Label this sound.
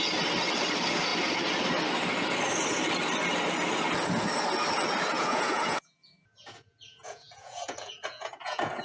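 grinder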